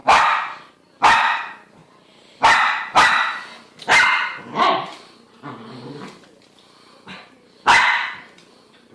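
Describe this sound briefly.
A dog barking playfully in sharp, loud single barks: a quick pair.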